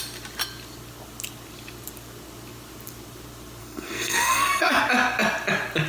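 A man laughing: a run of about five short, pitched "ha" pulses starting about three and a half seconds in. Before that there is only low room tone and a few faint clicks.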